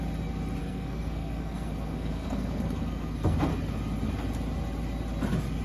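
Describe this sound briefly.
DAF refuse truck with an NTM split body running its hydraulic rear bin lift to raise and tip a wheelie bin.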